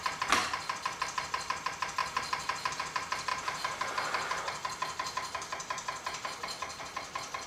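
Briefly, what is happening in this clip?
Wilesco D6 toy steam engine running steadily under its own steam.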